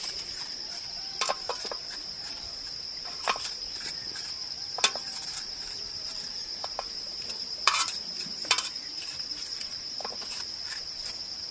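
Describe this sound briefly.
Insects trilling steadily at one high pitch, with scattered sharp clicks and knocks throughout.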